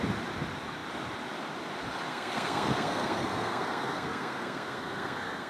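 Sea waves washing in and breaking along the shore, swelling to a louder wash around the middle. Wind buffets the microphone in gusts.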